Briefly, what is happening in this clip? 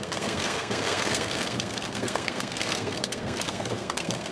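Hail and heavy rain pelting a vehicle, heard from inside the cabin: a dense, steady clatter of hard stones striking the roof and windshield over the hiss of the rain.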